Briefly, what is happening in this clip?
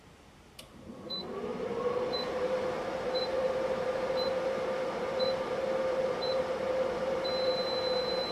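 Inverter TIG welder switched on.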